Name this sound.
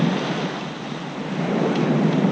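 waves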